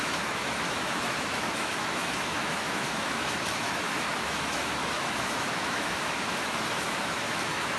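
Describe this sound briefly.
Steady heavy rain falling on leafy plants and bare ground: a dense, even hiss with fine drop ticks, unchanging throughout.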